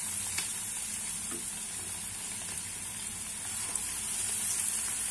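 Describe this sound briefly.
Battered potato chops (aloo chop) deep-frying in hot oil: a steady high sizzle.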